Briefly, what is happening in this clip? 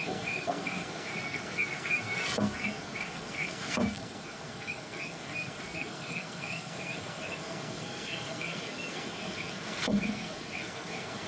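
Eight sharp, loud knocks or chops at irregular intervals, over a constant background of short high chirps in repeated bouts.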